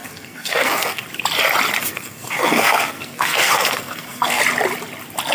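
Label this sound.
wading footsteps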